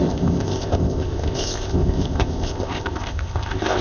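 Wind buffeting the microphone aboard a bass boat, a dense low rumble, with a thin steady hum that stops about two and a half seconds in. A few short clicks and knocks come near the end.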